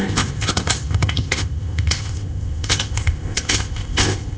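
Irregular sharp clicks and crinkles from a pantry-moth glue trap and a plastic bag being handled as the trap is pressed onto the inside wall of a kitchen cabinet, over a steady low hum.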